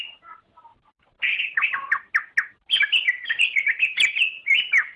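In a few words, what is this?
leafbird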